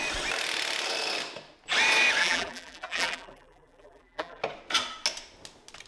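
Milwaukee Fuel cordless impact wrench with a 14mm socket spinning a rear shock mount bolt loose. It runs for about two seconds, then again briefly about one and a half seconds in, followed by light metallic clicks of the bolt and wrench.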